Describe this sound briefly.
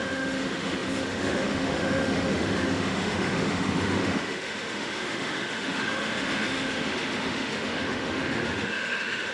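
An Amtrak GE P42DC Genesis diesel locomotive departing, its engine droning as it passes.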